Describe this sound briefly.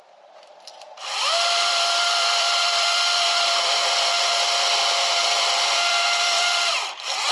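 DeWalt 60-volt battery chainsaw cutting up the top of a fallen tree.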